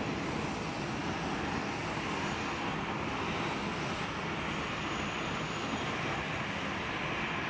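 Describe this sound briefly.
An Airbus A320-216's twin CFM56 turbofan engines running steadily at low taxi power as the airliner taxis after landing: a continuous jet rush and rumble.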